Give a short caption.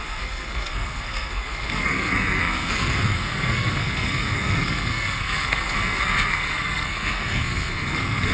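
Wind buffeting the microphone over the water noise of a Hobie sailboat under way.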